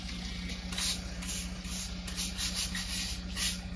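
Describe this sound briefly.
Concrete mixer truck's diesel engine running steadily at idle.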